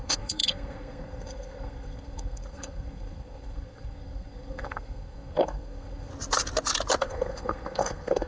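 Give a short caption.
3D-printed plastic parts being handled on a workbench: scattered sharp clicks and knocks as pieces are picked up and set down, with short stretches of scraping and rattling.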